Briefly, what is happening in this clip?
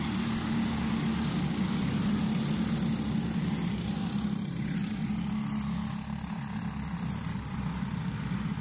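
An engine running steadily, with a strong even hiss over it.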